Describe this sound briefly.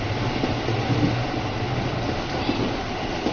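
JR West 205 series electric commuter train running, heard from inside the driver's cab: a steady low hum of motors and wheels on rail, with scattered clicks.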